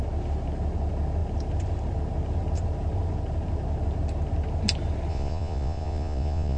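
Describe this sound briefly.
A car's engine idling, a steady low rumble heard from inside the parked car's cabin, with a few faint light clicks.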